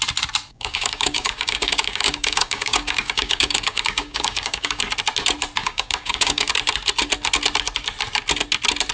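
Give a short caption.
Fast touch typing on Akko 3068 and 3084 mechanical keyboards with Cherry MX Brown switches and thick PBT keycaps: a dense, even patter of key clacks, broken by a few brief pauses.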